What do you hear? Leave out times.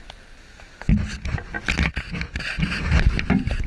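Handling noise from a small action camera being set down and positioned on the floor: irregular knocks, clicks and scraping against the microphone.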